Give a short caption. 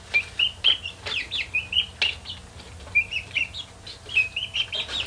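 Young chickens peeping in a brooder.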